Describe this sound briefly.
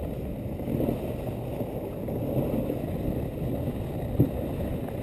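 Dog sled travelling along a snow trail: a steady rushing scrape of the runners on snow, with scattered knocks and rattles from the sled.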